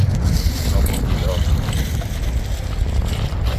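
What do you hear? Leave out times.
Wind buffeting the microphone, a low rumble that rises and falls throughout, with a few faint clicks and knocks above it.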